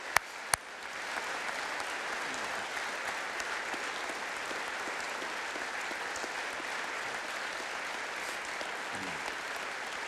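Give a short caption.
A large audience applauding steadily.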